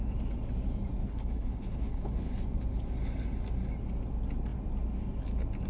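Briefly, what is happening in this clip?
Steady low drone of a car cabin with the car parked, with faint chewing and small mouth sounds now and then.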